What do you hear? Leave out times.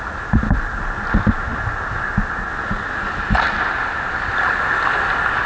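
Ice hockey practice on a rink: a steady hum of the arena with scattered dull thumps and knocks from skates, sticks and pucks on the ice.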